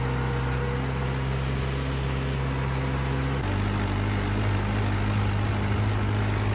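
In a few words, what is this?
vehicle engine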